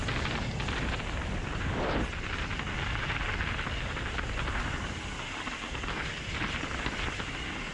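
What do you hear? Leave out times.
Wind rushing over an action-camera microphone as a Canyon Strive enduro mountain bike descends a rough, partly icy dirt trail, with knobby tyres rolling over the dirt and the bike knocking and rattling over bumps. A steady loud rush with scattered knocks throughout.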